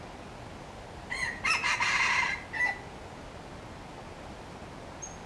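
Red junglefowl (wild rooster) crowing once: a short crow of about a second and a half, ending in a brief separate final note.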